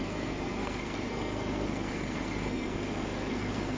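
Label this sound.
sawmill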